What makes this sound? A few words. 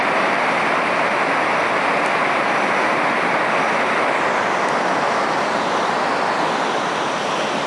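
background noise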